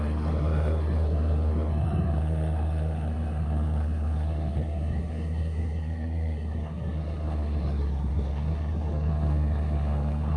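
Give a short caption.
Bobcat S630 skid-steer loader's diesel engine running steadily under load while the machine pushes and levels soil with its bucket.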